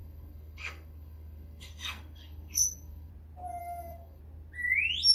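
Pet parrot calling: a few short chirps and brief whistles, then a loud whistling call about four and a half seconds in that sweeps up in pitch and back down.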